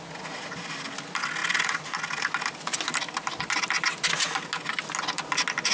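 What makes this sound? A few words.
sandpaper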